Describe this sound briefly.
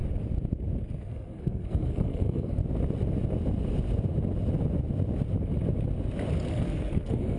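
Heavy wind buffeting on a helmet-mounted camera's microphone, mixed with the rumble and rattle of a downhill mountain bike running fast over a dirt and rocky trail.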